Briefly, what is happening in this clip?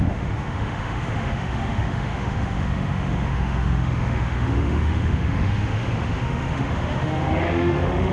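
Road traffic noise: a steady rumble of passing cars.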